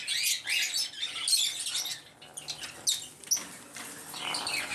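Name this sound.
parrot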